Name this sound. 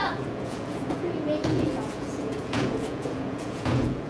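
martial arts form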